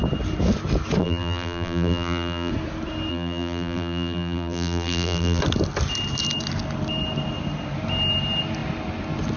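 A vehicle's reversing alarm beeping evenly, about three beeps every two seconds, over a steady low engine hum. Scattered close knocks and rustles of handling sound over it.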